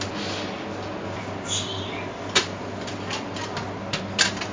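Metal wire trays of steamed buns being slid out of a stainless-steel steaming cabinet, with sharp metal clanks and rattles, the loudest about two and a half seconds in, over a steady low hum.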